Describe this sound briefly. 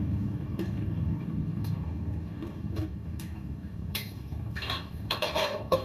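A spoon tapping and scraping against a metal cooking pot as spoonfuls of ghee are added.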